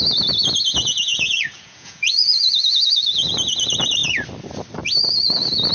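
A pigeon flyer's shrill, warbling whistle, blown three times. Each blast lasts about two seconds, sweeps up at the start and then slowly falls in pitch, and the third is still going near the end. It is the call used to keep a flock of pigeons flying, heard over a low rumble.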